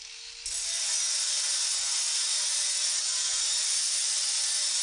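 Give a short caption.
Corded angle grinder cutting through the welded steel rods of a cattle panel: a loud, steady, high-pitched grinding over the motor's whine.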